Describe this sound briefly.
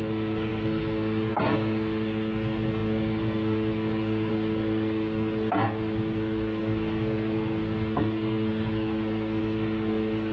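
A cleaver knocking down through tofu onto a plastic cutting board.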